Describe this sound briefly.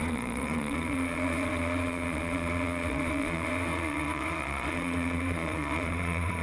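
Race car engine heard from inside the cockpit.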